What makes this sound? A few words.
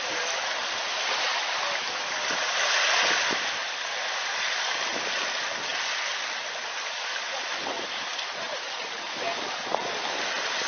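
sea waves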